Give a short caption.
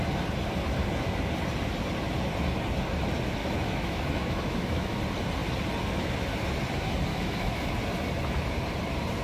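Interior running noise of a Class 319 electric multiple unit at about 80–85 mph: a steady rumble of wheels on rail.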